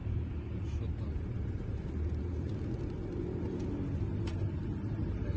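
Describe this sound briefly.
Road noise inside a moving car's cabin: a steady low drone of engine and tyres.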